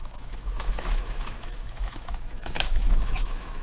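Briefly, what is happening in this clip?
A shrink-wrapped cardboard trading-card box handled with gloved hands: plastic wrap crinkling, with irregular taps and knocks.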